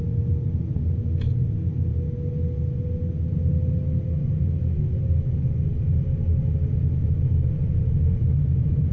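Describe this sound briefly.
Boeing 787-9 cabin noise as the airliner moves on the ground.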